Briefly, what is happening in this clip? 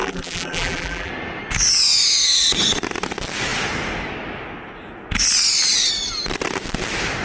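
Aerial fireworks shells bursting overhead.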